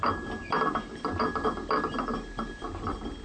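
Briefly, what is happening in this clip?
A hand-turned potter's banding wheel spinning, rattling and clicking as it turns, in several spells with short pauses between, with a thin steady whine under the clicks.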